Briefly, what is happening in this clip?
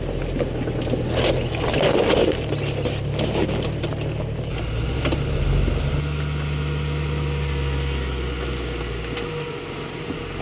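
Jeep Cherokee XJ engine running at low revs as the 4x4 crawls over rock ledges, the engine note rising and falling with the throttle. A few knocks and scrapes of tyres and underbody on rock.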